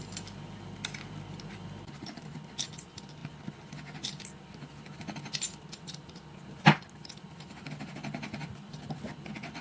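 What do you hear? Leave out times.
Toasted, filled tortilla being sliced on a ceramic plate: scattered crisp scraping and sharp clicks of the blade against the plate.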